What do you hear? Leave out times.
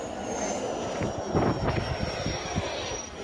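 A radio-controlled model aircraft's motor whining as it climbs away: a thin, high whine that slowly falls in pitch over a rushing noise.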